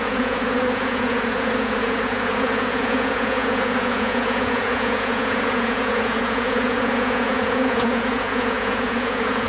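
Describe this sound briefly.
Steady, even-pitched buzzing of a large honeybee swarm close up, thousands of bees crawling over the comb and streaming into a new hive as the swarm is being hived.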